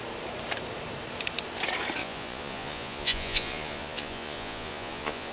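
Light, scattered clicks of a socket wrench's ratchet on the GY6 scooter's crankcase cover bolts, a few at a time with pauses between, over a faint steady hum.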